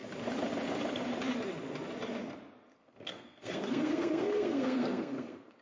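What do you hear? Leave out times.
The corrugated hose of a wall-mounted retractable vacuum rewinding onto its reel in three spurts, a rattling whir whose pitch rises and falls with the speed of the hose.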